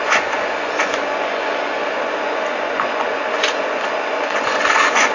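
Soldering iron tip tapping and scraping along the solder joints of a circuit board being desoldered: scattered light clicks, with a small cluster near the end, over a faint steady hiss.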